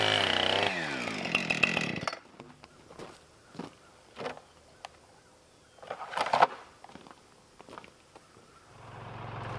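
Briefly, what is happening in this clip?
Gas chainsaw cutting through a log at full throttle.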